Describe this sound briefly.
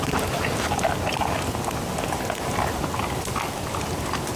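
Irregular crackles and pops from a wood campfire with strips of bacon sizzling on a skewer over it, along with chewing.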